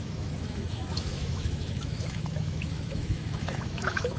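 Shallow canal water sloshing and trickling as hands grope through muddy holes for fish, over a low steady rumble.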